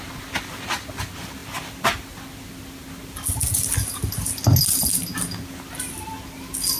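A cat playing with a cat toy: scattered light taps at first, then two spells of rattling, with a louder knock about halfway through.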